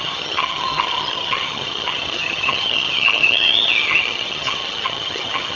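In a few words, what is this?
bird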